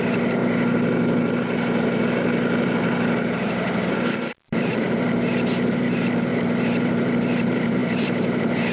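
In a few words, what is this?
engine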